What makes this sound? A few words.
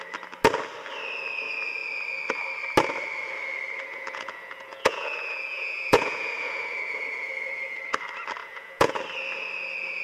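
fireworks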